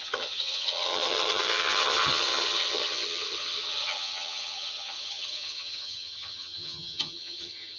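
Hot oil tarka of fried onion, garlic, ginger and green chillies poured into a pot of beef paya curry. It hits the liquid with a sizzle that swells about half a second in and then slowly dies away.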